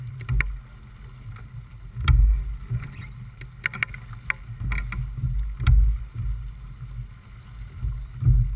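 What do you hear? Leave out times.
J/24 sailboat's hull working through choppy water.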